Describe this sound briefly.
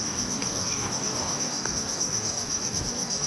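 A steady, high-pitched chorus of insects droning in the roadside trees, unbroken throughout, over a faint low background hum.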